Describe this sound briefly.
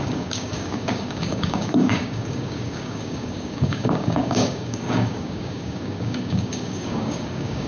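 Silicone spatula stirring thick chocolate cake batter in a glass bowl: soft wet squishing with scattered light taps and scrapes of the spatula against the glass.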